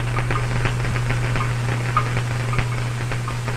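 A steady low hum with many faint, irregular crackling ticks.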